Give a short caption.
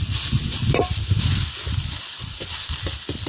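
Sliced onion roasting on a flat iron pan over a wood fire, sizzling steadily while a metal spatula stirs and scrapes it.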